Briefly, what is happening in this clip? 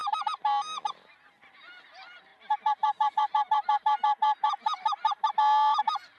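Flock of snow geese calling overhead: four loud runs of rapid, evenly spaced yelping honks.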